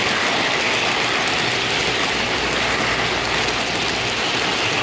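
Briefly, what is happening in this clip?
O gauge model passenger train running steadily past on Lionel track: a continuous mechanical rolling noise of wheels on the rails and the locomotive's motor.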